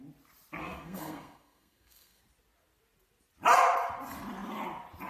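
Two dogs play-fighting, growling and barking in short bursts, with a pause in the middle and the loudest bark a little past halfway.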